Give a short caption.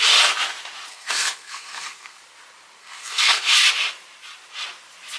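Yarn rubbing as it is drawn through the bag's mesh in cross-stitch embroidery: a series of short swishes.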